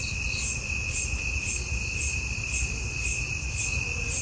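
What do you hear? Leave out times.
Crickets chirping in a steady chorus: one continuous high trill with a faster, evenly pulsing chirp above it, over a low rumble underneath.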